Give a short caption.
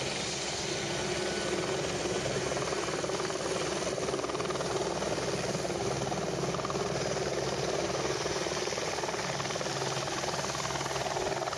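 Light helicopter lifting off from the pad and flying away: a loud, steady rush of rotor and engine noise.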